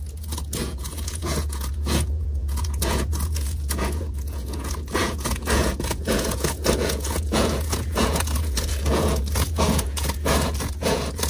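Scissors cutting through a sheet of Reflectix foil-faced bubble insulation, a quick, continuous run of snips along with the crinkle of the foil and bubble layers.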